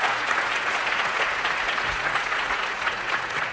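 Audience applauding: dense, steady clapping from a large crowd, easing slightly near the end.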